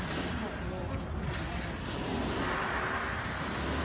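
Outdoor background noise: a steady low rumble with faint voices in it.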